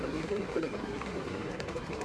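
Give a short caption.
A stream of motor scooters, many of them classic Vespas, riding past one after another on a wet road. Their engine notes rise and fall as each one goes by.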